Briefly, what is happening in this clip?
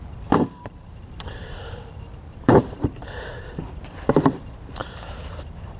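Close rubbing and scraping against a spear-mounted GoPro camera.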